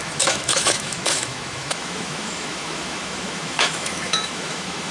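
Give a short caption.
Sharp metallic clinks and scrapes in scattered bursts as the wood fire under a galvanized bathtub is tended and embers are handled around a small metal pot, over a steady faint background hiss.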